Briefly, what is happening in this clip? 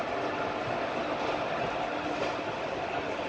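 Gitanjali Express passenger train running, heard from on board: a steady rumble of wheels on the track.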